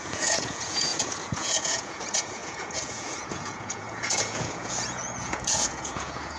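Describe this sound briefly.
The toy backhoe digger on a John Deere pedal tractor is being worked in snow.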